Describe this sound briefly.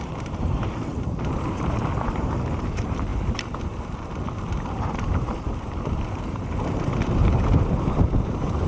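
Wind rushing over the action-camera microphone and the tyres of a Santa Cruz Bronson mountain bike rolling fast over a dirt singletrack, with scattered clicks and rattles from the bike.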